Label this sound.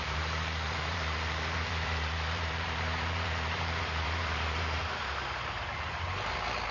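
truck engine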